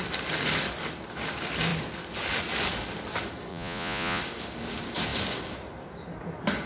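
Clear plastic wrapping crinkling and rustling as a folded light stand is pulled out of its bag, for about six seconds. Then it goes quieter, with two sharp clicks near the end as the stand is handled.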